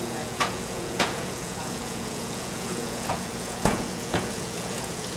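Fish fillets frying in brown butter in a pan, a steady sizzle. A few sharp clicks and knocks sound over it, the loudest about four seconds in.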